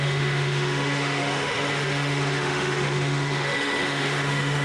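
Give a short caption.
Stihl BG86 two-stroke leaf blower running steadily at high speed.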